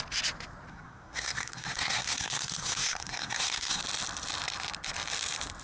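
Wind buffeting the built-in microphone of a small action camera, a rough, crackling rush in gusts that drops away briefly about half a second in.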